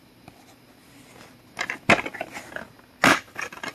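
Plastic DVD case handled and turned over: light rustling and clicks, with two sharp clacks about two and three seconds in, the second one the loudest.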